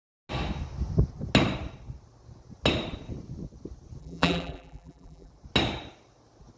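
Sledgehammer blows driving a bearing onto the planetary hub of a Tigercat skidder axle: five heavy strikes about a second and a half apart, each with a short metallic ring. A few lighter knocks come about half a second in.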